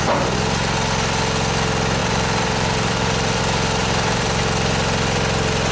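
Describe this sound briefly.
The stone splitter's power-unit engine running steadily under a constant load.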